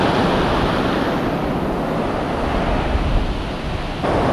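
Ocean surf washing onto the beach, with wind blowing on the microphone; the sound steps up abruptly about four seconds in.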